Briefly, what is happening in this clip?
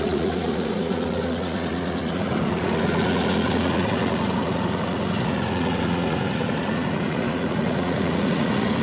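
Three EMD four-axle Geep diesel locomotives with EMD 645 engines working hard under load, lugging a heavy train up a stiff grade: a loud, steady engine drone with the rumble of the train rolling along behind.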